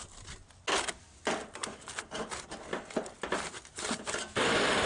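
Thin sheet-aluminium flashing crinkling and scraping in irregular bursts as it is bent and pulled with pliers. About four and a half seconds in, a Bernzomatic MAP-gas torch comes on with a sudden steady hiss.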